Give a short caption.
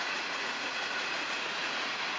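Freight cars of a long train rolling past at speed: steel wheels running over the rails in a steady, unbroken clatter.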